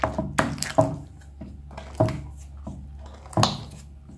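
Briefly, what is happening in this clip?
Crunchy slime packed with small beads, first stirred with a spatula in a bowl, giving scattered clicks and squelches.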